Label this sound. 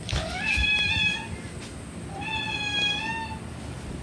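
cat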